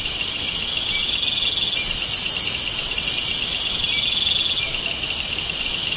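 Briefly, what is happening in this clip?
Crickets chirping in steady, evenly repeated pulses over a continuous high hiss.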